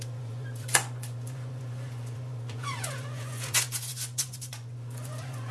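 Clear packaging tape being worked onto an aluminium screen-printing frame. There is a sharp click about half a second in, then a short squeal falling in pitch about two and a half seconds in as tape comes off the roll, then light ticking and scraping as a plastic squeegee presses the tape flat. A steady low hum runs underneath.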